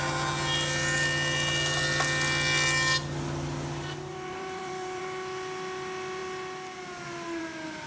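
A woodworking machine's cutter running and cutting along a hardwood strip for about three seconds, machining a drip ledge. The cutting stops, a quieter motor tone runs on, and from about seven seconds in it falls steadily in pitch as the machine winds down after being switched off.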